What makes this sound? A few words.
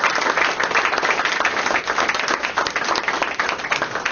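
applause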